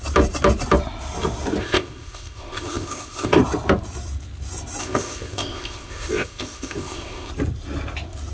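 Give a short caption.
Scrubbing inside a stainless steel saucepan with a little water: irregular rasping strokes against the pan's bottom, louder in a few spells. The rasp is the sound of food residue still stuck to the pan.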